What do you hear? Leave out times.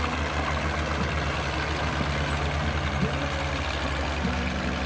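Small tractor engines running steadily as they pull ploughs through the soil, with the chatter of a crowd of voices throughout.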